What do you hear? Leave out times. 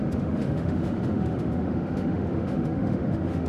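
Airliner cabin noise in flight: a steady, even drone of engines and rushing air, strongest in the low range.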